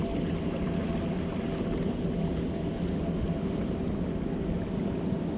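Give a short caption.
Steady drone of a distant motorboat engine over wind on the microphone and water lapping on harbour rocks.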